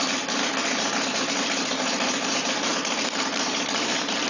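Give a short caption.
Formula SAE race car engine running at a steady idle on its first start-up, loud and even, with frequent sharp ticks through the running.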